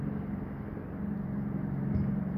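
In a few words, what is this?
car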